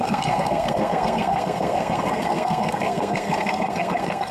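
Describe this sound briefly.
Scuba diver breathing through a regulator, heard through an underwater camera housing: a long stretch of bubbling exhaled air.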